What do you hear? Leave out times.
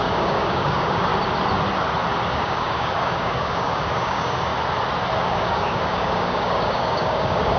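Steady rushing outdoor noise at an even level, with no distinct hoofbeats or other separate events.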